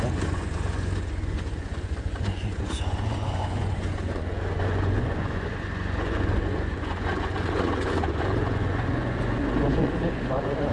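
Motorcycle engine running steadily at low revs while riding a rough, stony dirt track, with constant rattling and clatter from the bumpy surface.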